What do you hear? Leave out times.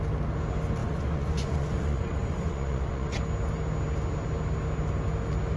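Fire apparatus engine running steadily at the scene, a constant low drone with a steady hum, as the apparatus pumps water to an aerial ladder's hose stream.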